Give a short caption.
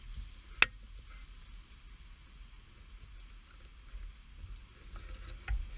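Steady hiss of hail and rain falling on parked cars and pavement, over a low rumble. Two sharp ticks stand out.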